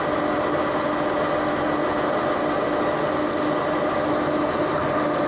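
Milling machine spindle running a 35 mm hole saw through a small workpiece, with a steady whine from the machine. About three seconds in there is a second or so of high-pitched screeching from the cut.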